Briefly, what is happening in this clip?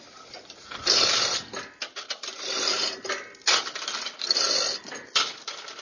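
Hand-operated 3-ton chain block being hauled.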